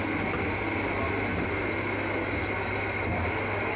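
A silicone spatula stirring thick sweet and sour sauce in a stainless steel saucepan as it comes to a boil on a gas stove, over a steady rushing noise. There is one light tap about half a second in.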